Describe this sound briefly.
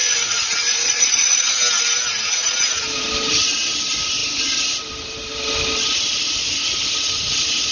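An angle grinder with a sanding disc whines against a steel bar.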